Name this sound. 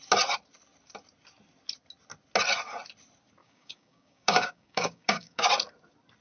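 spoon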